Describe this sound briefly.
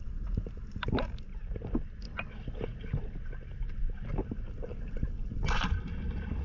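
Underwater sound as heard through a camera housing.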